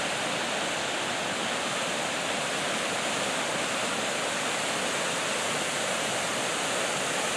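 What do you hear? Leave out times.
Flooded stream swollen by a thaw and downpour, rushing as whitewater rapids over rocks: a steady roar of water that cuts in suddenly and holds even throughout.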